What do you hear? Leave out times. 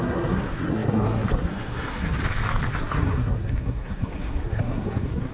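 Wind buffeting an action camera's microphone while a Santa Cruz Bronson mountain bike rolls down a gravel trail, with tyres crunching over small stones and scattered clicks and rattles from the bike.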